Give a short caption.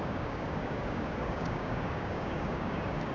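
Steady wind rumbling on the microphone, mixed with the wash of surf breaking along a sandy beach.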